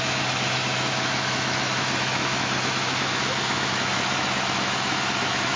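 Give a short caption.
1949 Ford 8BA flathead V8, breathing through dual Holley 94 carburettors and exhausting through headers with Harley-Davidson mufflers, idling steadily.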